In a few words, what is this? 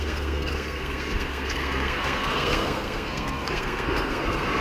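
engine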